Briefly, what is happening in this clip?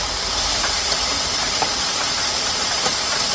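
Lamb chops sizzling in a Tefal Optigrill Elite contact grill with the lid closed, their fat rendering out.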